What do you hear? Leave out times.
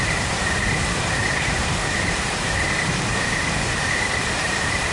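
Crickets chirping in a steady, evenly pulsed rhythm, with a soft breeze rumbling on the microphone now and then.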